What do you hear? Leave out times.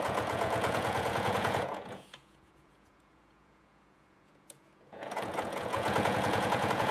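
Juki TL-2010Q semi-industrial straight-stitch sewing machine stitching at speed through four layers of vinyl with piping cord between them. It sews in two runs.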